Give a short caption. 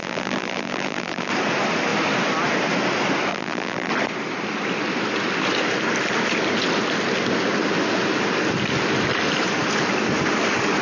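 River rapids rushing steadily over rocks.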